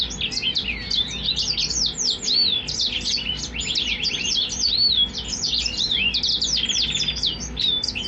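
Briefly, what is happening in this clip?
Caged grey singing finch (grey singer) and canary singing: a long, near-unbroken run of fast, high twittering notes that sweep up and down, easing only briefly now and then.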